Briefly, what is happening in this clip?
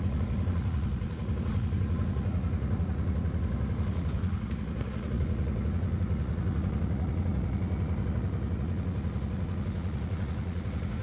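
2009 Suzuki DL650 V-Strom's V-twin engine running steadily, with no revving.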